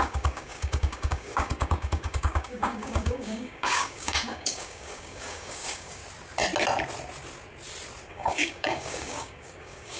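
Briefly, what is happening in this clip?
Chef's knife chopping and mincing on a plastic cutting board: fast runs of knife strikes, with pauses and a few louder knocks as the blade gathers the pieces.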